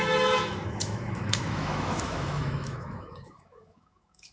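18V cordless drill running steadily with a motor whine, then stopping about three and a half seconds in; a few faint clicks follow.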